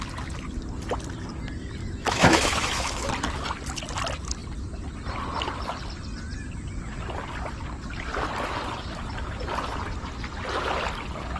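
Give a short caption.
A hooked snakehead splashing at the surface of shallow weedy water as it is reeled in.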